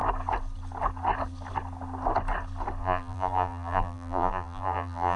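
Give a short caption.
Water splashing and lapping against an inflatable stand-up paddleboard under way: a dense, constant crackle of small splashes over a steady low hum.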